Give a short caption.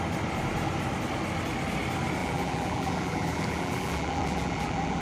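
Mercedes-Benz coach's diesel engine running steadily at close range.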